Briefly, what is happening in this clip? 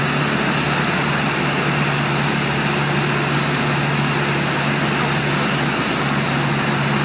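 Light aircraft's engine and propeller running steadily in flight, heard inside the cabin as a loud, even drone with a strong low hum.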